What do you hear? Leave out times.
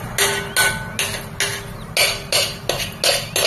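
A metal spoon tapped repeatedly against a glass mixing bowl to knock off cake batter.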